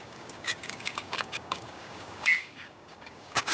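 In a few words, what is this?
saw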